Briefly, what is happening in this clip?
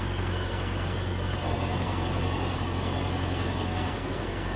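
Mahindra 4540 tractor's diesel engine running steadily while the front loader is worked, with a faint whine that comes and goes as the bucket is raised and lowered.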